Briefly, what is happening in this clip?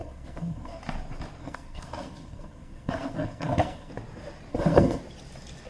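Hands handling a plastic-wrapped smartphone box: scattered light taps, knocks and rustles.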